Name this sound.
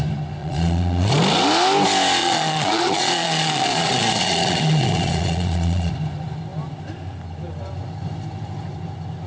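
car exhaust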